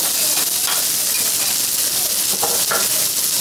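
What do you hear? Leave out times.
Pork and chicken sizzling steadily on a hot steel teppanyaki griddle with butter. A few short metal clinks of the spatula and fork against the griddle come through the frying.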